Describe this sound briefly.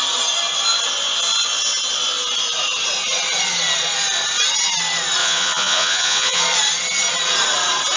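Handheld electric power saw cutting wood in one long continuous cut, its high motor whine sagging and recovering in pitch as the blade bites into the timber.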